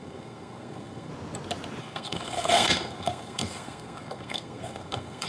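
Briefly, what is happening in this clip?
Fiskars sliding paper trimmer cutting plaid patterned paper.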